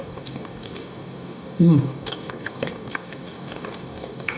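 Close-up chewing and small mouth clicks from a person eating rice and fried tempe with her fingers. A short voiced 'mm' a little under two seconds in.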